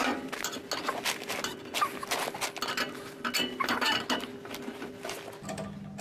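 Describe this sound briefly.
Clinks, knocks and rattles of metal parts being handled as a pellet burner is slotted back into a Woodpecker pellet boiler and its feed hose is fitted.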